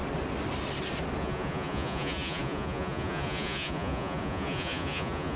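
Leatherman multitool cutting through a sheet of paper: four short hissing slicing strokes, roughly a second apart.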